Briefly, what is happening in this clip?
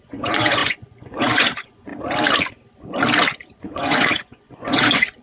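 Electrolux 16 kg top-load washer agitating two blankets in soapy water at medium water level.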